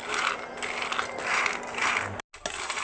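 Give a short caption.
Peanuts dry-roasting in a pan, stirred with a wooden spatula so that they rattle and scrape against the pan in repeated strokes.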